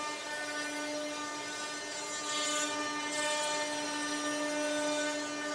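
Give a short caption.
CNC router milling a block of wood: the spindle runs with a steady pitched tone under the rasping of the cutter.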